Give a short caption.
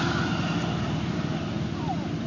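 A motor engine running, heard as a steady low hum.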